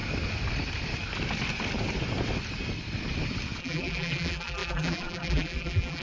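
Mountain bike rolling fast down a dry dirt singletrack: wind buffeting the microphone and tyres rumbling and rattling over the rough trail, with a thin steady high whine.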